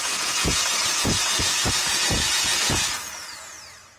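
A Chrysler PT Cruiser GT's 2.4-litre turbo four-cylinder running with its valve cover off: a loud mechanical clatter with heavy, uneven knocks about twice a second. This is the diesel-like knock the owner took for lifter tick. About three seconds in the engine is shut off and winds down with a falling whine.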